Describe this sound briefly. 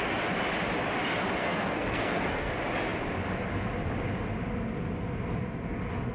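Moscow Metro train running through a tunnel, heard loud and close from the outside of a car: wheels clicking over rail joints.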